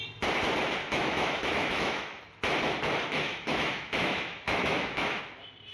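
Firecrackers going off in a loud, rapid series of sharp bangs starting about half a second in. There is a brief lull midway, then more bangs that die away near the end.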